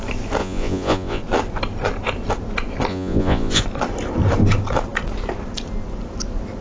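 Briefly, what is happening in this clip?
A person chewing and crunching food close to the microphone, in quick, irregular bites.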